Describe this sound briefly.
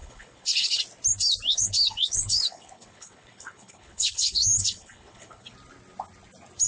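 Caged cinereous tit (glatik wingko) singing varied phrases.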